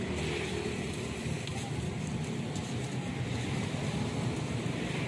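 Stone pestle grinding and crushing peanuts into a wet, sticky rujak sauce on a stone mortar plate, a gritty scraping and crunching that goes on without a break, over a steady background rumble.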